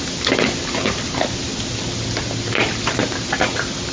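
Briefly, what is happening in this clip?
A small dog crunching dry kibble: sharp crunches come in short clusters, with quiet pauses between mouthfuls.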